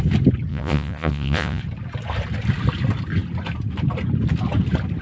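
Wind buffeting the microphone and water slapping against a wooden outrigger boat's hull, with a few light knocks.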